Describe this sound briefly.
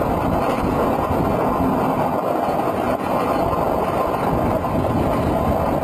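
Roller coaster train in motion, heard from on board: a steady rush and rumble of the wind and the wheels on the track.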